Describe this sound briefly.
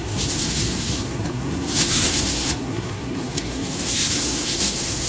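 Wet squishing and plastic-glove rustle as a gloved hand handles masala-coated raw fish pieces and lays them in a glass bowl, in several short bursts.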